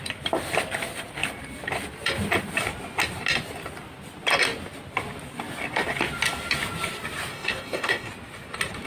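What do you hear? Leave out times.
Small light metallic clicks and taps, irregular and spaced out, of a nut and a small hand tool against the bolts and metal housing of a vacuum cleaner motor as the nuts are fitted and started on the bolts.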